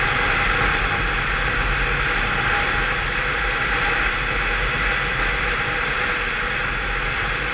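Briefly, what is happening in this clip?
Peugeot Vivacity 50cc scooter engine, derestricted with a changed variator and rollers, running at a steady cruise with an unchanging pitch.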